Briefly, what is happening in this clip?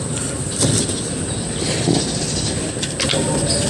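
Puppies digging in gravelly dirt: a few scattered scrapes and clicks of paws and noses working at the ground, over a steady faint high tone.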